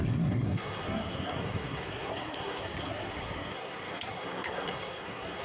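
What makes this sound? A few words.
truck engine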